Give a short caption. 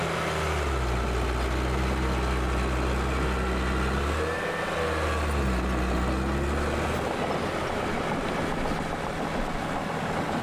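Diesel engine of heavy earth-moving equipment running.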